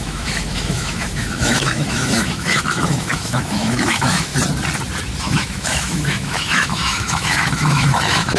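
A group of pugs making short, irregular grunting noises as they play-fight, growing busier after a couple of seconds, with a sharp click just before the sound cuts off abruptly near the end.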